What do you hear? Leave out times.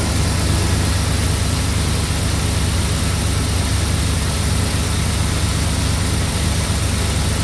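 1996 Dodge Ram 1500's 5.2-litre Magnum V8 engine idling steadily.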